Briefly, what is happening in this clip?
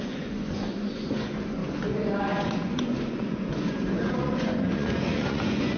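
Indistinct voices of people talking, growing steadily louder, with footsteps on a concrete corridor floor.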